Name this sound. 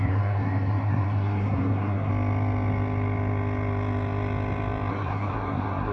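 car engine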